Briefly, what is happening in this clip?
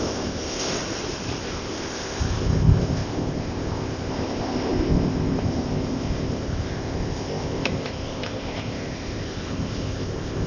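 Ocean surf washing against the rocks of a jetty, with wind buffeting the microphone.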